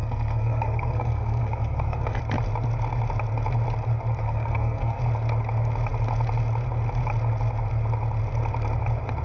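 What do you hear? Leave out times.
Steady, loud low rumble of a bicycle ride picked up by a handlebar-mounted GoPro Hero 4: wind and road vibration as the bike rolls over a wet wooden boardwalk, with scattered light clicks and knocks.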